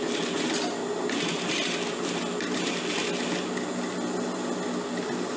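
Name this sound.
sewing machine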